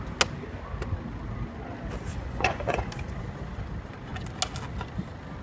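Sharp clicks and light clatter from the metal latches and panels of an AKD Sat-Comm Karbon-75 flyaway satellite dish as a reflector petal is pressed in, turned and locked. There are a few separate clicks, with a small cluster about two and a half seconds in, over a steady low rumble.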